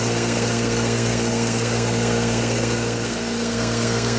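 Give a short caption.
Shielded metal arc (stick) welding: the arc of a cellulose rod crackling and hissing steadily as it is run uphand on a large-diameter pipeline weld. Underneath is the steady hum of the engine-driven welding machine powering it.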